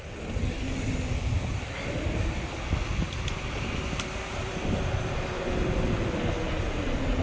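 Wind buffeting the microphone with a steady low rumble as a mountain bike rolls fast down a paved hill, its tyres humming on the asphalt, with a few small clicks and rattles from the bike.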